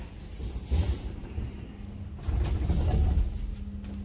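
A sheeted hospital trolley being pushed into a steel lift, its wheels and frame rumbling and knocking loudest past the middle. Three short, high beeps sound in the first second.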